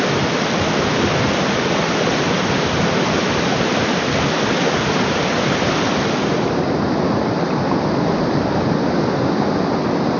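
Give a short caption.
River water rushing over rocks and shallow rapids.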